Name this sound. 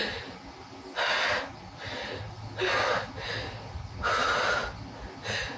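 crying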